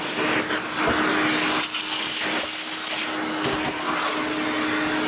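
Vacuum cleaner running with a steady motor hum under the rush of air, its nozzle sucking dust from a desktop computer case's vents. The rush dips and swells several times as the nozzle is moved over the vents.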